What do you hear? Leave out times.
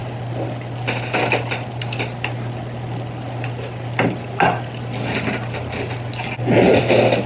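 Close-up eating sounds: chewing, lip smacking and small wet clicks from mouths and fingers over a steady low hum.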